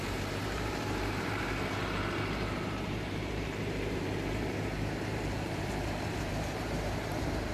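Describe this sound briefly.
Massey Ferguson 375 tractor's four-cylinder diesel engine running steadily, driving a wheat thresher.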